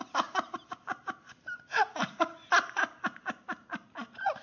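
People laughing hard in quick repeated bursts. A long falling vocal sound comes near the end.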